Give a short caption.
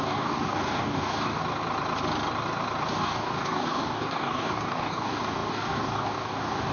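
Swaraj 963 FE tractor's three-cylinder diesel engine running steadily, powering a mounted backhoe loader.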